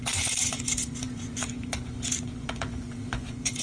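Backing film being peeled off double-sided tape on a plastic laptop screen bezel strip: a short crackling rasp about a third of a second in, then a few light clicks of plastic and tools being handled, and another brief rasp near the end.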